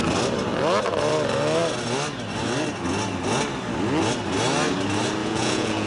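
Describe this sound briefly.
Suzuki RG500's square-four two-stroke engine and the other two-stroke motorcycles around it revving and accelerating through the gears, the pitch climbing and dropping again and again.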